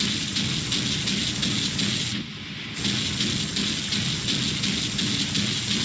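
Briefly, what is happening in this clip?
Rapid automatic gunfire from a warship's short-range anti-aircraft guns firing a practice shoot.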